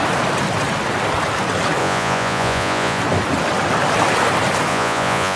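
Steady wash of sea water and waves, with no pitched tones or distinct strokes.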